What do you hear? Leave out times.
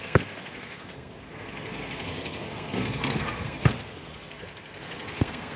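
Basketball bouncing on pavement and striking the rim and backboard: about a dozen sharp thuds at uneven intervals over steady outdoor background noise.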